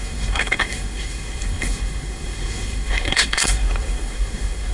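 Plastic clicks from the red bit-storage cap of a Felo 37320805 magnetic-handle screwdriver being worked open: a few soft clicks about half a second in, then a sharp double click about three and a half seconds in as the cap comes free.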